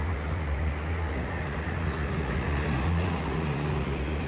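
Steady low engine rumble, swelling slightly about three seconds in.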